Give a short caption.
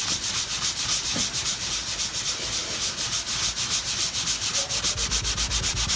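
Fluffy applicator pad scrubbed rapidly back and forth over a piece of leather, working conditioner in.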